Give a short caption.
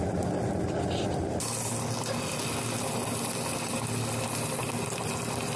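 Butter sizzling and foaming in a pot.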